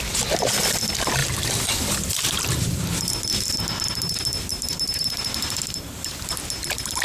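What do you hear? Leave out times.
Spinning reel being cranked in two spells, a fine rapid whirring tick, as a hooked trout is played in, with splashing and rod-handling knocks.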